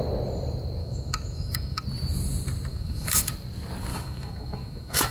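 The last of a rifle shot's echo dies away, then a few sharp, separate clicks from the AR-15-type rifle being handled, with a close double click near the end.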